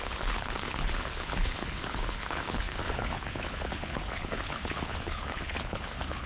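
Steady rain falling, with many sharp drop hits close to the microphone.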